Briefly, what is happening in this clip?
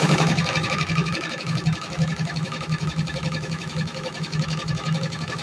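Motor-driven Pfaff 30-31 sewing machine stitching through fabric at a steady speed, with a fast, even needle clatter over a low motor hum.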